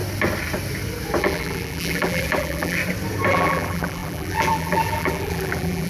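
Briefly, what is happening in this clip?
A spatula scraping and knocking against a metal frying pan, stirring onion-tomato masala, with irregular clicks over a faint steady sizzle of the frying mixture.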